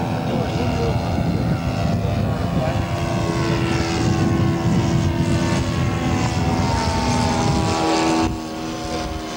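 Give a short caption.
ZDZ 80 two-stroke petrol engine of a large radio-controlled model biplane (Aero A-34 Kos) in flight, its propeller drone shifting up and down in pitch several times as the throttle changes and the plane passes.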